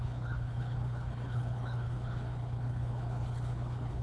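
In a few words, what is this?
bird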